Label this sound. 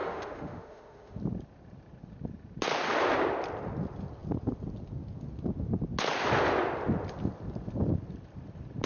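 revolver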